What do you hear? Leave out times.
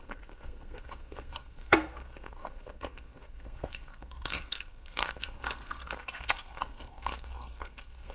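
Close-up chewing of grilled salt-and-chili shrimp: wet mouth sounds with many short crisp crunches and clicks as the shrimp is bitten and chewed.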